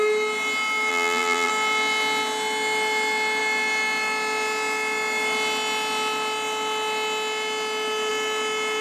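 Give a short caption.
E57 motor-driven civil defence siren winding down with a steadily falling pitch.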